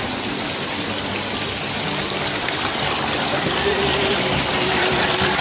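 Rocky mountain stream running, a steady rush of water over stones.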